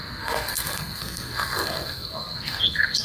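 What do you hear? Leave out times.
A songbird singing three phrases of fast repeated notes, with a few short sharp chirps between them, over a steady high insect trill.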